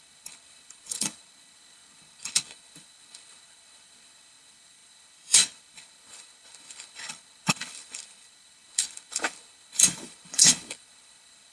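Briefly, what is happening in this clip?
Miniature circuit breaker toggles being switched.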